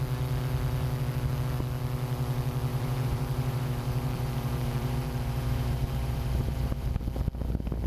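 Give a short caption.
Multirotor drone's electric motors and propellers humming steadily, heard from the aircraft itself with a wash of air noise; the pitch steps to a new level a few times as the hexacopter changes speed.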